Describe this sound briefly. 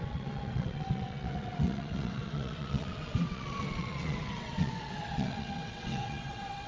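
An R160B Siemens subway train pulls into the station and slows.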